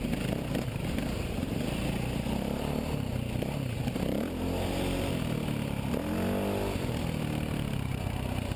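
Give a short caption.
KTM 450 XC-W dirt bike's single-cylinder four-stroke engine running under load on a trail ride, its pitch rising and falling several times as the throttle is opened and closed.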